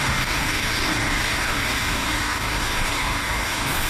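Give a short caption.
Yamaha MT-03's 660cc single-cylinder engine running on the move under a steady wind rush, its pitch rising and falling with the throttle.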